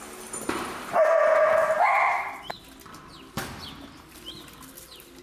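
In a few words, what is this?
dog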